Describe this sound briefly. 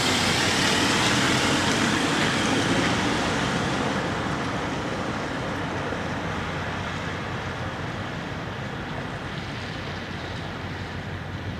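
A vehicle passing close by.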